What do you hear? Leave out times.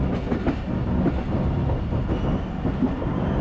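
Passenger train coaches running along the track at speed: a steady rolling rumble with the steel wheels clattering on the rails.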